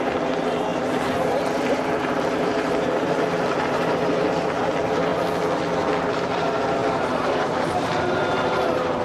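Helicopters buzzing overhead, a steady hum made of several held tones, under the chatter of a walking crowd.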